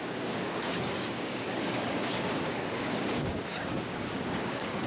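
Steady wash of ocean surf with wind buffeting the microphone. Two brief faint knocks come about three and a half and four seconds in.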